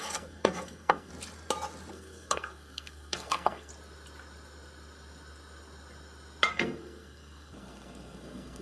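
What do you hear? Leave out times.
Wooden spatula stirring and tossing a stir-fry of bracken, beef and mushrooms in a non-stick frying pan, many quick clacks and scrapes over a light sizzle.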